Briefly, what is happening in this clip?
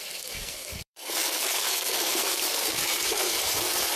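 A small rocky forest stream running, with water pouring and splashing between boulders.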